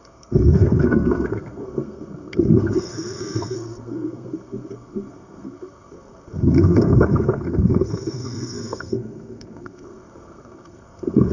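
Scuba diver's breathing heard underwater through a regulator: loud bubbling, gurgling bursts of exhaled air about every five seconds, some followed by a short high hiss.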